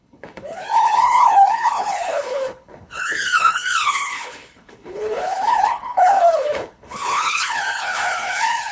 rubbing fingers on waxed table
Recorded on iPhone 12 table painted with chalk paint and coated with wax
strange, noise, rub, fingers, abstract, sound, weird, freaky, squeal